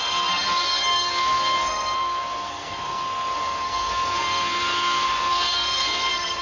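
High-speed milling spindle of a 5-axis machining centre cutting aluminium at 21,000 rpm with a 15 mm depth of cut: a steady high whine over a noisy hiss. It dips briefly about two and a half seconds in.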